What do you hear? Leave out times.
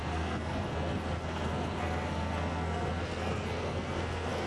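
Inside the cab of a Dodge 2500 pickup, its 12-valve Cummins inline-six turbodiesel drones at highway speed under the load of a towed bulldozer, with road noise. The engine's low hum climbs slightly.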